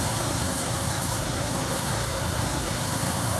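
Engine running steadily at a constant speed, with an even hiss over its hum.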